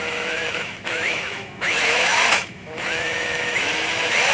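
12V cordless drill/driver motor running on the trigger, with its whine in good order. It is let off and spun up again three times, each start a rising whine, and it stops quickly each time it is released.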